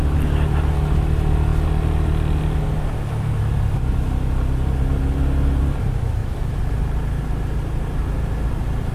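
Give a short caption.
Yamaha motorcycle's engine running steadily under way, its note shifting in pitch a few times.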